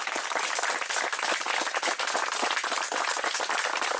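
A crowd applauding, a dense, steady patter of many people's hand claps.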